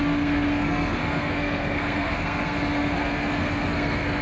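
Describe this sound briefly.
Blanchard 72HD-120 rotary surface grinder running under power with its rotary table turning.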